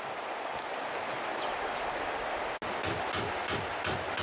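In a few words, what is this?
tool strikes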